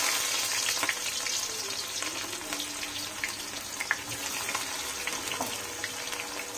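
Freshly added sliced red onions sizzling in hot oil and ghee in a steel kadai: a steady hiss with scattered crackles and pops, loudest at first and easing slightly.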